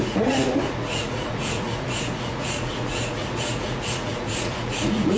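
Hand pump being squeezed steadily to inflate an exercise ball, each stroke pushing a short hiss of air, about three strokes a second.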